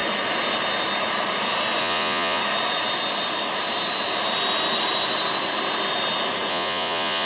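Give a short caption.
Lockheed C-5 Galaxy's four turbofan jet engines running with a steady rush and a high whine.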